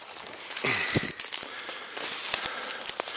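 Dry twigs, dead branches and blackberry brambles crackling, snapping and rustling as a person pushes on foot through thick undergrowth, in an irregular run of small sharp cracks.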